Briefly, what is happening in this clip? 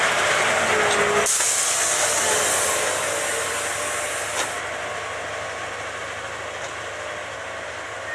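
Railway track tamper machine running steadily.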